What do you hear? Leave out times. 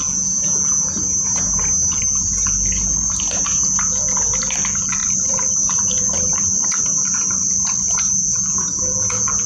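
Young American Pit Bull eating raw food from a steel bowl: irregular wet chewing and licking clicks.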